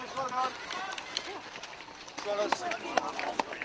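Runners' footsteps on a grassy hill path as a group goes by, with background voices faint in the background.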